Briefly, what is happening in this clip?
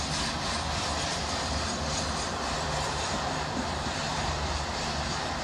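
Refrigerated boxcars of a fast freight train rolling past: a steady, loud roar of steel wheels on rail.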